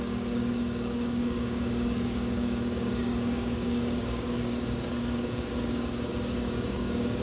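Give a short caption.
Large hydraulic molding machine running, its hydraulic pump and motor giving a steady hum with a few fixed tones, unchanging throughout.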